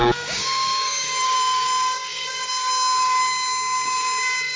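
Porter-Cable router with a 12V Tools CPR resizer bit switching on about a third of a second in, then running with a steady high whine as the bit trims a pass around a birch plywood subwoofer cutout.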